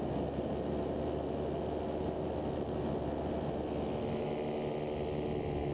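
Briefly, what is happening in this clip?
Paramotor engine and propeller running steadily in flight. Its pitch sags and rises again a few times.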